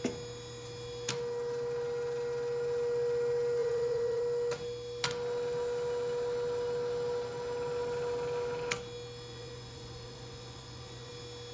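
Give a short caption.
A drill press running steadily with a steady tone as a twist drill, lubricated with cutting oil, cuts into the steel hub of a chuck wrench.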